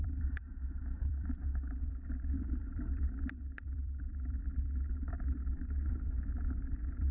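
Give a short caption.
A vehicle ridden along a rough grassy and dirt trail: a steady low drone with frequent short knocks and rattles from the bumpy ground.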